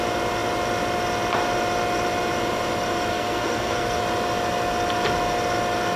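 Okamoto ACC-1224 ST surface grinder's hydraulic unit running idle: a steady hum with a constant high whine. Two faint clicks come about one and a half seconds in and again past five seconds.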